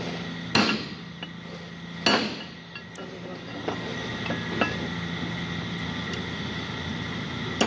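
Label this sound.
hammer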